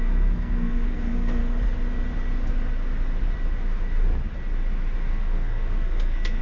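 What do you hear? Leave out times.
Mercedes-Benz city bus driving, heard from the driver's cab: steady engine and road rumble with a thin high whine.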